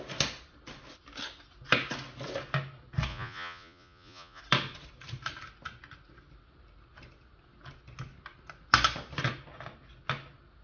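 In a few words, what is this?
plastic toy pieces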